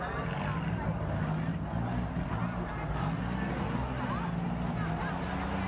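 Engines of front-wheel-drive demolition derby cars running, their pitch rising and falling as the drivers rev, with crowd voices over them.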